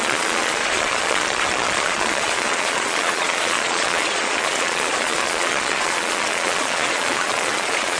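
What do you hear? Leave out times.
Shallow stream flowing over flat stone shelves, a steady even rush of water.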